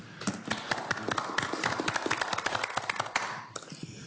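A small group of people applauding, a quick patter of separate claps that dies away near the end.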